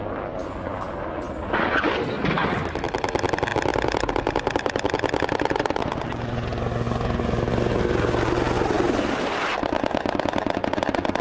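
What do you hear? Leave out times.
Bell AH-1Z Viper attack helicopter in flight with rapid, dense pulsing of rotor chop and gunfire. A falling sweep in pitch as it passes, a brief dip.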